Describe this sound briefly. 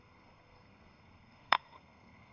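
Sharp clinks of a spoon knocking and scraping against a bowl as a herb paste is scooped out.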